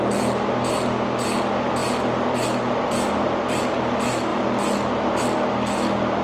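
Hand ratchet clicking in quick, even back-and-forth strokes, about two a second, as it runs in a bolt at the timing-chain end of a GM Ecotec 2.0 LNF engine, over a steady background hum.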